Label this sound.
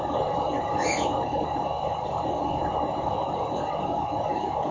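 room noise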